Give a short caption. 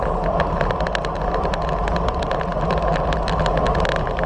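Wind noise and road rumble from a camera mounted on a moving road bike, a loud steady rush with frequent small clicks and rattles.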